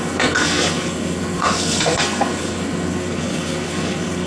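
Chicken frying in curry masala in a stainless steel pot, a steady sizzle, as a spoon stirs it. The spoon knocks and scrapes against the pot a few times: about half a second in, twice around the middle, and near the end.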